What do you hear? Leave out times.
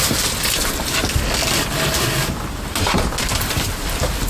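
Scattered knocks, taps and rubbing as a new dashboard panel is handled and set in place on a motorhome's dash.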